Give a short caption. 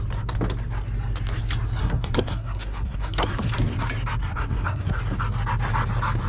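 Hunting hounds panting hard close by, winded after a chase, with scattered claw clicks and knocks as they scramble onto a pickup's tailgate. A steady low hum runs underneath.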